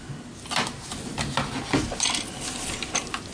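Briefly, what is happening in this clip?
Parts of a Gigapower Grassor transforming dinosaur figure clicking and knocking as they are handled and pressed together into place.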